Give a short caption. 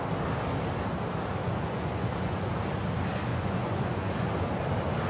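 Steady outdoor background noise, mostly a low rumble with a hiss over it.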